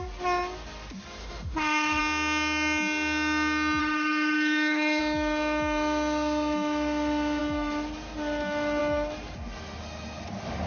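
Horn of a pair of WAP-5 electric locomotives: two short toots, then one long blast of about six seconds and a shorter one after it. Near the end the horn stops and the noise of the locomotives passing close by rises.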